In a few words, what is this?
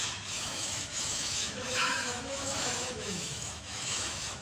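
sandpaper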